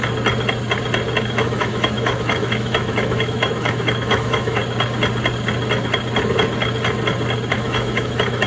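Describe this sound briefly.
Logan 922 lathe milling a Woodruff keyseat into a shaft with a spinning keyseat cutter, the cutter's teeth ticking in a rapid, even rhythm.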